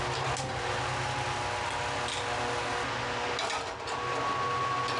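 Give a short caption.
Gas stove burner being lit.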